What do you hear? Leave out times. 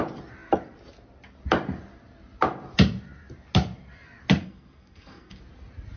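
Butcher's cleaver chopping beef on a wooden tree-trunk chopping block.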